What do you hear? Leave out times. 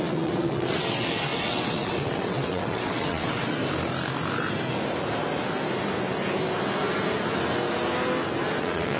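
Quad ATV engines revving up and down as they ride past, a loud continuous racket.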